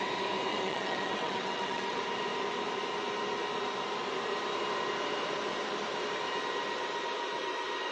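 Dell PowerEdge 2850 server's cooling fans running flat out: a loud, steady rushing whine with several fixed high tones, a little quieter near the end. The fans run at this speed constantly even though the server is not running hot, which the owner is unsure is normal.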